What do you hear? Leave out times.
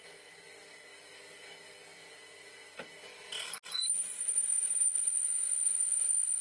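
Proxxon mill spindle running with a steady hum.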